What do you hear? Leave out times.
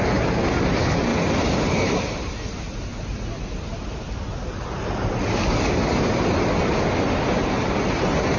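Small surf breaking and washing up a sand beach, the rushing noise swelling and falling away with each wave.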